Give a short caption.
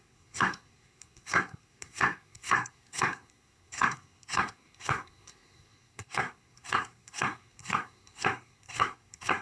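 Kitchen knife cutting a peeled cucumber on a wooden cutting board. A few scattered cuts come first.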